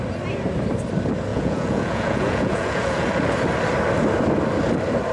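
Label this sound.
aircraft engine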